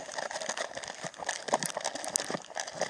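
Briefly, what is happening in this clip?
Horse eating from a hand-held plastic bowl: irregular crunching and rustling of its muzzle and teeth in the feed and against the plastic.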